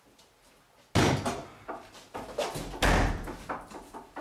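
A door slamming: a sudden heavy bang a little over a second in, smaller knocks after it, and a second heavy bang about two seconds later.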